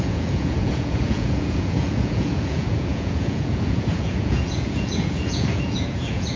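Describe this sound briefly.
Indian Railways covered goods wagons rolling past at steady speed, their steel wheels running over the track in a continuous rumble and clatter.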